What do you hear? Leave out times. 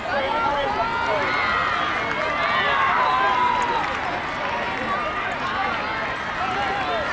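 Many overlapping voices of girls' lacrosse players and spectators calling out and talking during play, with no words clear.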